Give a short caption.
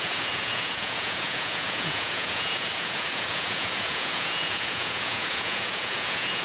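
Steady hissing forest background noise, with faint short high chirps now and then.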